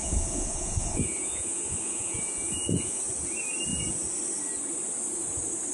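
Steady, high-pitched insect chorus, with a few short faint chirps near the middle and a couple of soft low bumps.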